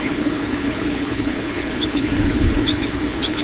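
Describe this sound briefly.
Steady hiss and low hum of an outdoor nest-camera microphone.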